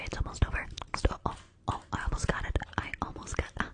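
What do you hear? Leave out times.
Close-miked whispering and mouth sounds, broken by many sharp, irregular clicks.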